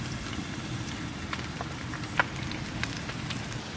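Light rain dripping outdoors: scattered drops ticking on surfaces over a steady low rumble, with one louder drip about halfway through.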